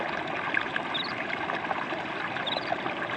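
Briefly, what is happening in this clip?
Water trickling and burbling steadily over stones in a small stream.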